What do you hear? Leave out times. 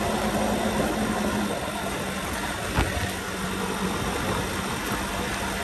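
Motorbike engine running steadily while riding, with wind and road noise.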